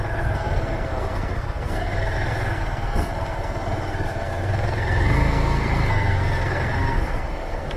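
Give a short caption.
Motorcycle engine running at low revs on a muddy, slippery dirt road.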